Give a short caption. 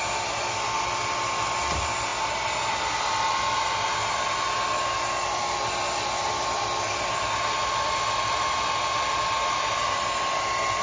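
A cheap little handheld hair dryer running steadily, a blowing rush with a steady whine from its motor.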